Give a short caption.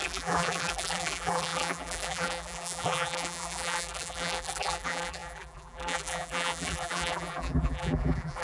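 American Staffordshire Terrier biting and gnawing a sapling trunk: a steady run of irregular crunching and cracking of wood and bark under its teeth, with low growls now and then.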